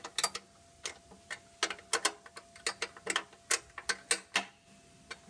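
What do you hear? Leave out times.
Ratcheting spanner clicking in quick runs as a nut is turned on a lawn mower deck's front-drive bracket, with light metallic knocks of the tool against the fittings.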